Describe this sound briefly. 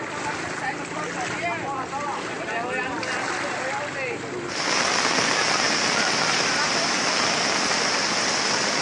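Heavy rain falling steadily.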